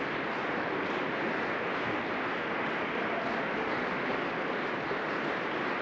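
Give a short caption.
Concert audience applauding, a steady dense clapping that holds at one level throughout.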